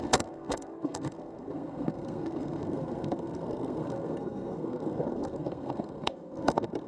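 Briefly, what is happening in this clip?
Wind buffeting the microphone and tyres rumbling over pavement during a ride, played back at double speed.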